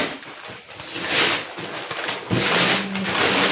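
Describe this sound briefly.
Brown kraft packing paper and cardboard flaps rustling and tearing in repeated irregular bursts as a parcel is unpacked by hand.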